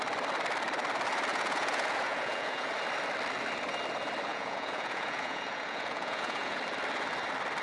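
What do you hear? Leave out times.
A helicopter's rotor and turbine engine running loudly as it hovers low over the slope below.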